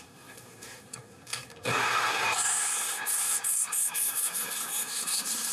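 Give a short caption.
Wood lathe turning a wooden vase while the spinning piece is worked with a tool or abrasive.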